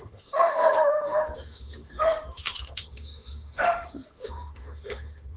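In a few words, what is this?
dog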